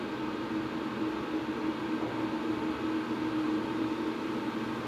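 Bosch stainless-steel electric kettle heating water with a steady hiss and hum. Just before the end its switch clicks off once, sharply, cutting out before the water has boiled: the fault the kettle is being repaired for, which lies in its thermostat switch.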